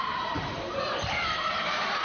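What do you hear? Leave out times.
Indoor volleyball play: the ball being struck and hitting the hardwood floor in scattered thumps, over a steady hubbub of spectators' and players' voices in the gym.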